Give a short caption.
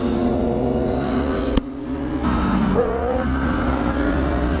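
Triumph Daytona 675's inline three-cylinder engine pulling under acceleration.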